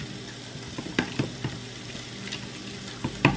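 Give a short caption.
Pork fat (salo) sizzling as it fries in a pan, with a few sharp clicks and knocks of a utensil stirring it against the pan.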